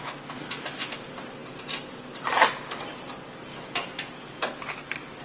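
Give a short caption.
Irregular sharp metallic clicks and knocks of hand tools and hardware being worked on an aircraft engine and its fittings.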